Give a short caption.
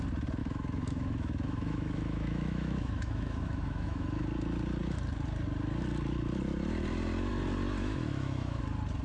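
Four-stroke single-cylinder dirt bike engine being ridden, the revs rising and falling over and over with the throttle.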